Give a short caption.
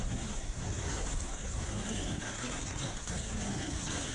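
A moving dog sled's runners sliding and scraping over packed snow, a steady rushing hiss with scattered small knocks and rattles from the sled, mixed with wind buffeting the microphone.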